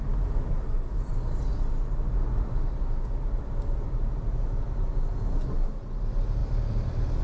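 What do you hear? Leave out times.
Car driving, a steady low rumble of engine and road noise.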